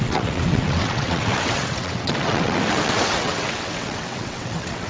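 Wind buffeting the microphone over the rushing wash of water along the hull of a Westsail sailboat under sail, with waves breaking beside it. The water noise swells in the middle.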